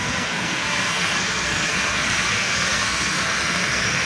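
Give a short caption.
Boeing 737 airliner's jet engines at taxi power.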